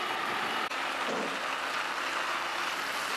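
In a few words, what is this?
reversing alarm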